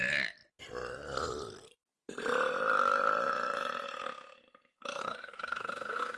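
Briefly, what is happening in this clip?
Loud, drawn-out burps from several different people, about a dozen, cut one after another with abrupt breaks between them.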